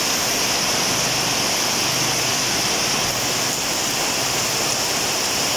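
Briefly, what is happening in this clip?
Steady rain falling on a garden, an even hiss with no let-up.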